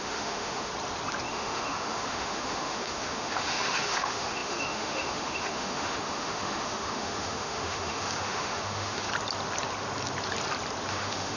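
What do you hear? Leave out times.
Lake water lapping at the shore: a steady wash with scattered small splashes and clicks.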